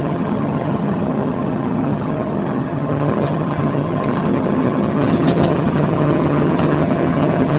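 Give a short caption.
An MCI D4500CL coach's Cummins ISM diesel and Allison automatic drivetrain, heard from inside the cabin, running steadily at road speed over road noise.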